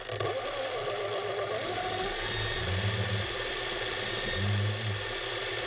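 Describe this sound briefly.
Small electric motor of a remote-controlled underwater camera whirring in short bursts that rise and fall in pitch, over a steady underwater hiss.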